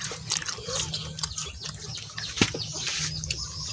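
Raw jicama being chewed close up: irregular crisp crunches and clicks, one sharper crack about two and a half seconds in.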